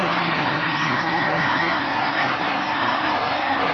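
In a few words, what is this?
steam engine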